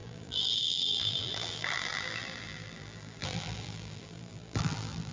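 Volleyball being struck during play: two sharp smacks about a second and a half apart, the second the louder. A brief high squeak comes about half a second in.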